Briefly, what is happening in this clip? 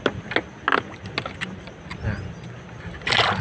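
Scattered light clicks and knocks from handling fishing tackle in a small boat, over a faint steady wash of water.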